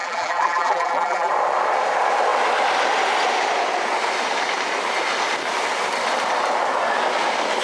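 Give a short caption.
East Coast InterCity 125 high-speed train, two diesel power cars and Mark 3 coaches, passing the platform at speed.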